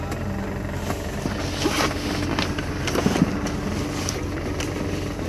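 A car's power antenna motor whirring steadily as it is worked from the under-dash antenna switch, with a few clicks from the controls, over a steady low hum.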